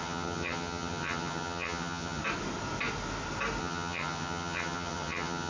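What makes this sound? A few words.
ticking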